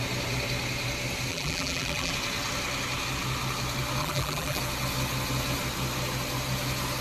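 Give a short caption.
An engine runs steadily with a strong low hum and fast even pulsing.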